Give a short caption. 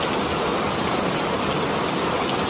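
Steady, even hiss-like rushing noise with no distinct events, tones or rhythm.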